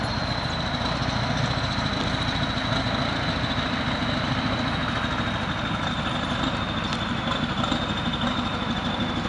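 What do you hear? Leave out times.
A distant tractor-bulldozer's engine running as it approaches, a steady low rumble.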